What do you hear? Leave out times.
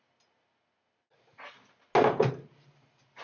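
Kitchen utensils and a skillet being handled on a stovetop.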